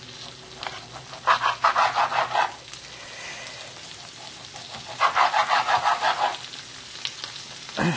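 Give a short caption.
A knife sawing back and forth through raw chicken breast on a cutting board, in four short bursts of quick scraping strokes.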